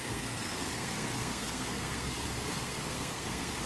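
Water jets of a decorative fountain splashing into their pool, a steady rushing hiss.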